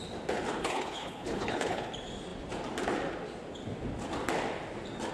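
A squash rally: the rubber ball is smacked by rackets and against the court walls in a quick, irregular series of sharp hits, with brief shoe squeaks on the hardwood floor, echoing around a large hall.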